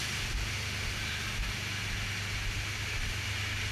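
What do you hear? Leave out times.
Steady low hum of offshore platform machinery.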